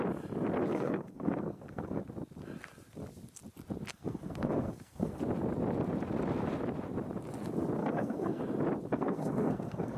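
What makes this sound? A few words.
bird; wind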